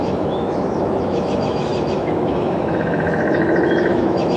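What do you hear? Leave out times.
Outdoor nature ambience of small animal calls over a steady hiss.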